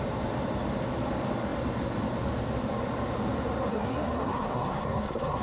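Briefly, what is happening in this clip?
Steady, distant rumble of aircraft engines.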